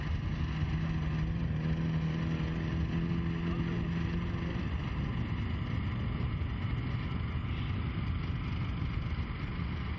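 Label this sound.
car engine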